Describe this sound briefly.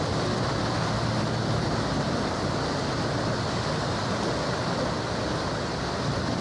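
Steady wind buffeting the camcorder microphone over a constant wash of sea noise.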